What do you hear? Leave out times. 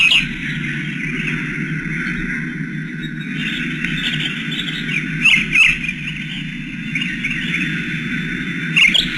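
A bird chirping and squawking.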